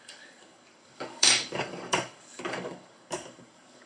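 Irregular metal clicks and clunks from a Lee Classic Turret reloading press being worked by hand, about half a dozen in all after a short quiet start, the sharpest about one and a half seconds in.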